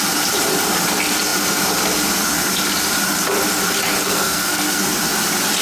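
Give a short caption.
Kitchen tap running into a stainless steel sink while dish cloths are washed by hand under the stream.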